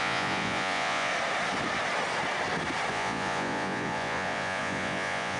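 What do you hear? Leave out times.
Bulleid Battle of Britain class Pacific steam locomotive 34053 Sir Keith Park approaching and running past with a train of coaches.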